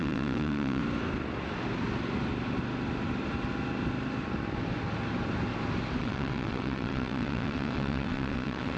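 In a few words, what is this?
motorcycle engine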